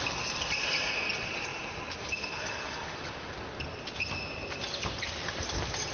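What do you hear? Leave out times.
Fencing blades clicking and clashing against each other, some strikes leaving a brief metallic ring, mixed with the fencers' footwork stamping and shuffling on the piste.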